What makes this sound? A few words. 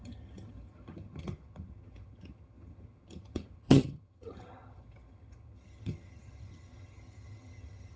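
starter fluid ignition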